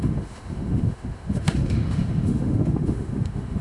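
Wind buffeting the microphone with a loud low rumble, and about one and a half seconds in, one sharp smack of a foot kicking an American football.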